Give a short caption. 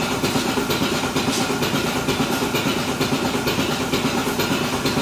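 Goat milking parlour's milking machine running: a steady drone from the vacuum system with a quick, regular hissing tick of the pulsators over it.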